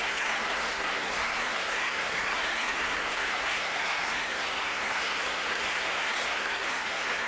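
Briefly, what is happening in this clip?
Concert audience applauding.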